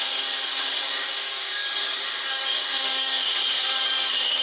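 Coway Juicepresso vertical slow juicer running steadily, its motor humming while the auger crushes pineapple chunks.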